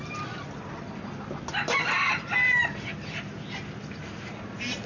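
A chicken clucking and squawking: two loud calls about two seconds in, with fainter bird chirps before them.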